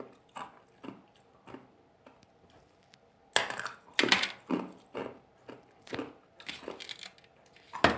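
Ice being bitten and chewed: a run of irregular crunches and cracks, small ones at first, the loudest about three and a half and seven and a half seconds in.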